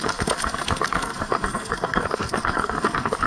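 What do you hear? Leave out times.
Rapid rhythmic knocking and rattling from a camera strapped to a running doodle, jolted with every stride as its paws beat the dry, sandy ground.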